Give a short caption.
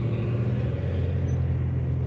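Road traffic passing: car and truck engines running, their pitch rising and falling as vehicles go by and change speed.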